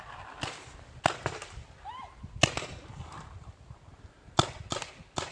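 Paintball markers firing: single sharp pops at intervals, then a quicker string of shots near the end.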